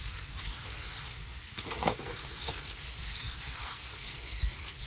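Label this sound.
bird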